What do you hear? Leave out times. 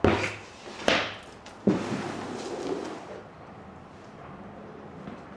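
A large gym floor mat being flipped and dropped onto a garage floor.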